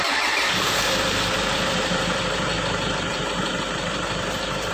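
Toyota Innova's 2.5-litre four-cylinder turbodiesel (2KD-FTV) starting up and settling into a steady idle of about 800 rpm within about a second, heard from inside the cabin.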